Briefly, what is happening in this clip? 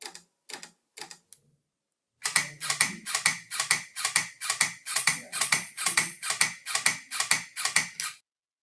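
Micro Four Thirds camera shutters, from a Panasonic G80 and G1, firing continuous bursts. First comes a rapid burst.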